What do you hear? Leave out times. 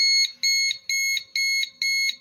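Haljia AD16-22SM panel-mount LED buzzer sounding an alarm.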